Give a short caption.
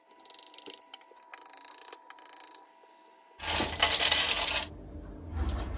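Plastic dough scraper cutting lines into semolina batter in a glass baking dish.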